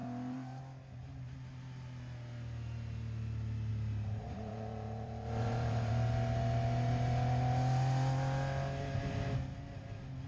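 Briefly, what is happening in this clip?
Metro 6R4 Group B rally car's 3-litre V6 engine revving hard on track, its pitch climbing and dropping again and again through gear changes and lifts. The sound changes abruptly several times, as the edit cuts between shots.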